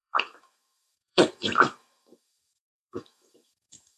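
Ranch dressing squirting from a squeezed plastic squeeze bottle: a series of short wet splutters as dressing and air spurt out. There is one splutter, then a quick run of three, then two more near the end.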